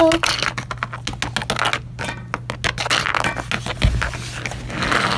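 Small plastic toy figurines being tapped and clicked across a wooden tabletop by hand, a quick irregular run of light clicks.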